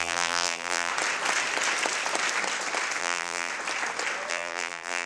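Audience applauding: dense clapping from many hands, easing off slightly near the end.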